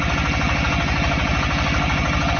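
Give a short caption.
Engine of a small DH150 water well drilling rig running steadily.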